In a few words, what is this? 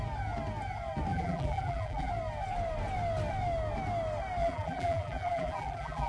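police siren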